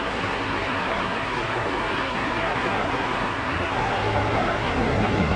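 Steady rushing outdoor noise, with a low rumble swelling about three and a half seconds in.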